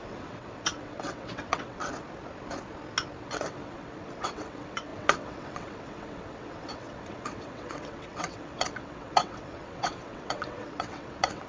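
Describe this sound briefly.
Light, irregular clinks of a steel spoon against a glass bowl and a metal frying pan as rasgullas and sugar syrup are spooned from pan to bowl.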